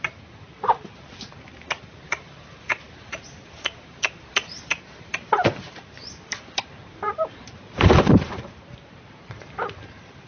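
White broiler chickens clucking briefly a few times over many scattered sharp ticks, with one loud burst of noise about eight seconds in.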